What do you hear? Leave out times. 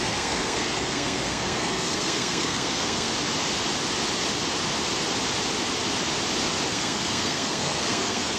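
Loud, steady roar of whitewater on the Spokane River near flood stage, pouring over its falls.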